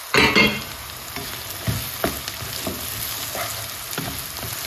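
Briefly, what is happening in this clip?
Sliced onions, garlic and green chillies sizzling steadily in oil in a wok, stirred with a wooden spatula.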